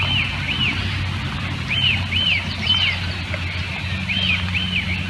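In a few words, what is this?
songbird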